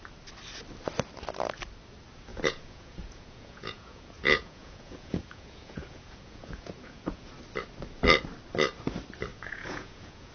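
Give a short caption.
Plush toy pig giving short grunting oinks, repeated irregularly, as a small dog bites and shakes it in a tug game.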